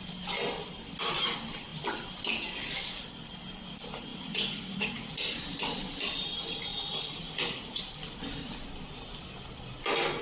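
Oil sizzling as a potato-coated boiled-egg cutlet deep-fries in a kadhai, a steady high hiss with many small pops and crackles. A few sharper clicks stand out, one near the start and one near the end, and the sound cuts off just before the end.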